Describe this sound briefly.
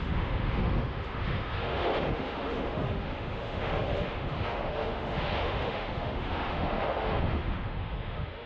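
Airliner flying low overhead: a steady engine rumble that swells and eases as it passes, with wind gusting on the microphone underneath.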